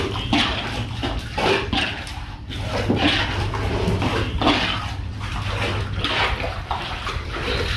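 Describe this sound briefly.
Shallow floodwater being bailed off a floor.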